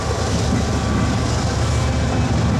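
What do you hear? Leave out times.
Diesel locomotive horn sounding a chord.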